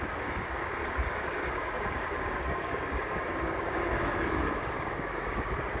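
Vehicle engine running steadily at low speed, heard from inside the cab, with a constant low rumble.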